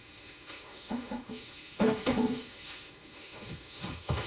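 Tap water running in a sink while a Red Copper 5 Minute Chef electric meal maker is rinsed out. There is a loud clunk of the appliance about two seconds in and a softer knock near the end.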